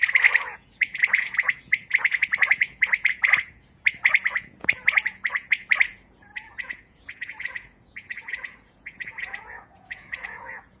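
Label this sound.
quail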